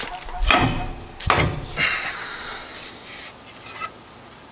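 A wooden tool handle knocking against hard surfaces: three sharp knocks in the first second and a half, then fainter handling noise.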